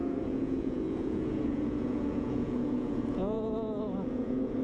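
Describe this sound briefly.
Kawasaki ZX-25R's 249 cc inline-four engine running at steady cruising revs. Its pitch eases down and climbs back a few times as the throttle closes and opens, over a constant low rumble of wind and road.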